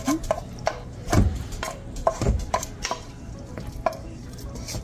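A spoon knocking and scraping against a mixing bowl while a vegetable mixture is spooned out and stirred: irregular clicks, with two heavier thumps about a second and a half and two and a half seconds in.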